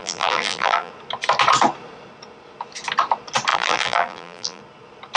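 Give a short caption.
Typing on a computer keyboard: quick runs of keystrokes separated by short pauses.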